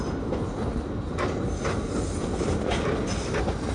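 LNER Azuma passenger train rolling slowly through the station: a steady low rumble with a few faint wheel clicks over the rail joints.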